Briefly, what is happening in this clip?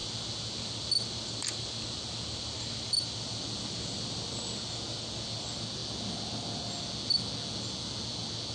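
A steady high-pitched insect drone.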